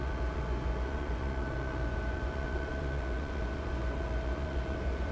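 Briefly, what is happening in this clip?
Steady low drone of a cargo ship's engine-room machinery.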